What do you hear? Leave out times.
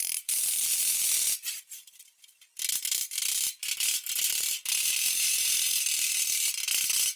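Galvanized sheet-metal duct panels scraping and clattering as they are slid together along their Pittsburgh lock seams to assemble a split ('pair of pants') plenum fitting. Long rasping scrapes are broken by clicks and knocks.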